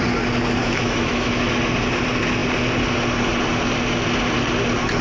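Steady machine hum: a constant low tone over an even hiss.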